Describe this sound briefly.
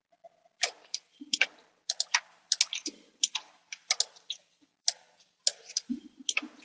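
Computer mouse clicking repeatedly: short, sharp clicks at irregular spacing, often several in quick succession.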